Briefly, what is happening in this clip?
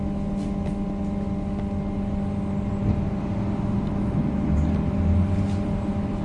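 ZiU-682 trolleybus heard from inside the cabin, standing in traffic with a steady electric hum from its onboard equipment.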